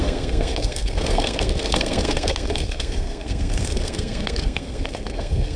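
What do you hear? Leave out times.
Mountain bike ridden fast down a dirt trail: a continuous rush of wind on the microphone and tyres rolling over dirt, with frequent sharp clicks and rattles from the bike and stones over the bumps.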